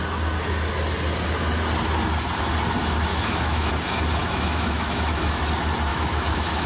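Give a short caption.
A 1997 Ford F-250's 7.5-liter V8 idling, with a metallic scraping and rattling from the AC compressor clutch, whose face has collapsed and is jarring around.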